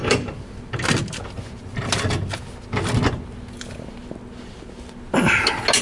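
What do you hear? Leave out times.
Hand wrenches clicking and clinking on steel bolts while the front bolts of a gooseneck hitch are tightened: several short bursts of metallic clicks with quiet gaps between them.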